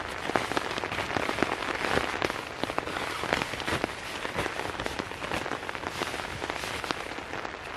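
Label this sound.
wind chime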